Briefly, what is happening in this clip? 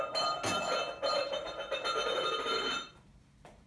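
A flipped bottle clinks and rings as it rocks on a hard tile floor, with several small clatters.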